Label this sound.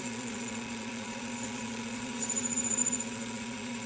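drill press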